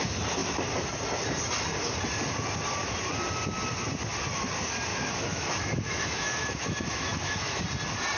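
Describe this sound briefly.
Train running steadily along the track, heard from aboard: a continuous noise of wheels on rails with a few sharp clacks.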